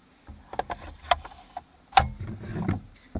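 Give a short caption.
Beretta BRX1 straight-pull rifle being reassembled by hand: a series of sharp clicks and snaps as parts seat back into the action.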